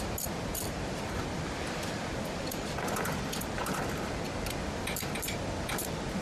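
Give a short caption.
Light metallic clinking and rattling of hand tools and pipe fittings being refitted on a screw air compressor's oil separator tank.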